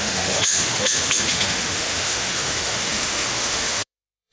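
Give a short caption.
Steady rain falling on forest leaves.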